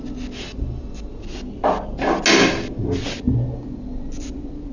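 A wooden spatula and a metal strainer set down on a frying pan: a few separate clacks and knocks, the loudest about two and a half seconds in.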